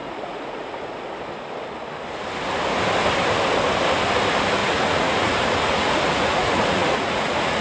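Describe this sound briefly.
Steady rushing of water from Aira Force waterfall and its rocky beck.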